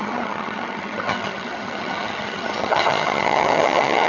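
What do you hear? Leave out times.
JR Central 313 series electric train passing close by.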